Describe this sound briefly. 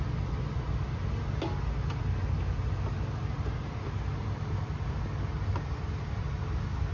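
Steady low rumble of background noise, with a few light clicks and knocks as hands fit and tighten the exhaust-outlet clamp and fittings.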